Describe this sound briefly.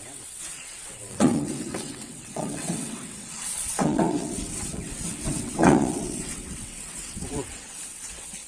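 A quick run of sharp metal clinks and knocks.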